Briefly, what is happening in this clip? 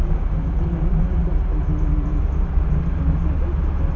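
Car driving, with a steady low engine and road rumble as picked up by a dashcam inside the cabin.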